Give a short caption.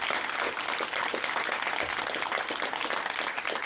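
An audience applauding.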